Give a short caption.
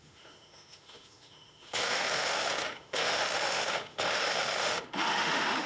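Electric mixer grinder running, grinding cashew nuts to powder in its steel jar.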